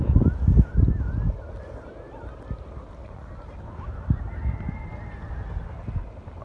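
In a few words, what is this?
wind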